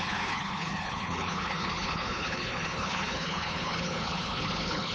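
Two diesel tractors, a Massey Ferguson 385 and a Fiat 640 chained in tandem, running steadily under heavy load as they pull a stuck, sugarcane-laden trolley.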